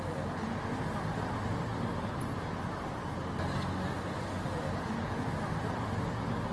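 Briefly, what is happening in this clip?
Steady street traffic noise, a continuous rumble and hiss of passing vehicles.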